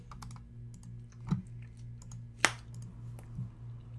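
Computer keyboard and mouse clicks: a scattered run of light clicks, with a heavier knock about one and a half seconds in and a sharper click near the middle, over a steady low hum.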